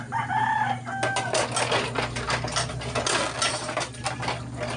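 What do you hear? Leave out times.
Plates and cutlery clinking and knocking against each other as dishes are washed by hand at a sink.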